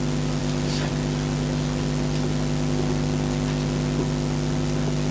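Steady electrical hum with a constant hiss: background room tone.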